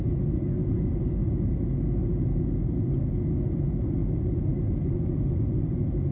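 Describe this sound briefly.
Steady cabin noise inside a Boeing 737-800 during descent: an even, low rumble from its CFM56-7B turbofan engines and the airflow over the fuselage, with a faint steady high whine.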